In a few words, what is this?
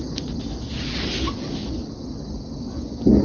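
bird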